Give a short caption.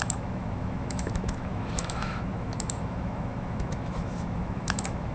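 Light clicks of a computer mouse and keyboard, a few at a time at irregular intervals, over a faint low hum.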